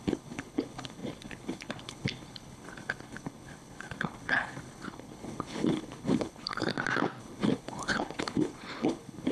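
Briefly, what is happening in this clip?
Close-miked biting and crunchy chewing of a dry, crumbly grey block, many irregular sharp crackles and crunches.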